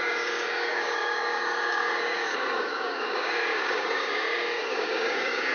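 Electric motor and gearbox of a radio-controlled scale Land Rover Defender 90 whining under load as it churns through deep mud. The whine is steady at first, then wavers up and down in pitch from about halfway through as the wheels spin and bite.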